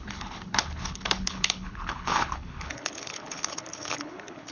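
Stiff clear plastic blister packaging crinkling and crackling in irregular bursts as it is handled and pulled open from around a hot melt glue gun.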